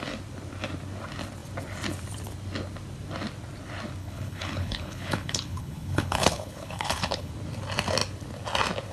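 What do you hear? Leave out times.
Chunks of dried, chalky starch crunching and crumbling as fingers squeeze and break them.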